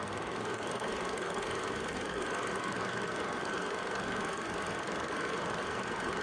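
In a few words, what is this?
noise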